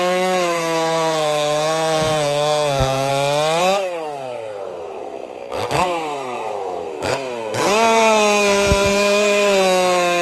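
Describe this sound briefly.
Two-stroke chainsaw cutting through a log at full throttle.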